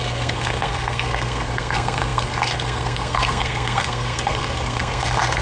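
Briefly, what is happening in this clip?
A silicone spatula stirring penne and vegetables in a stainless steel Stanley camping pot.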